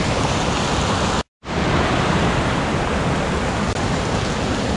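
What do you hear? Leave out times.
Waterfall rushing steadily, an even wash of falling water.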